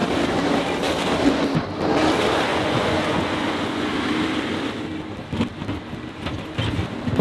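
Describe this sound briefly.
John Deere 325G compact track loader's diesel engine running under work as the machine drives and grades dirt. Its sound swells and eases in turns as the loader moves off and comes back, with scattered knocks and clanks over it.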